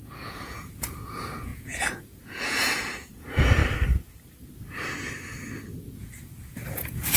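A person breathing softly and close to the microphone, several separate breaths, with a loud low thump about three and a half seconds in. Dry pine needles crackle and rustle near the end as a hand brushes the forest floor.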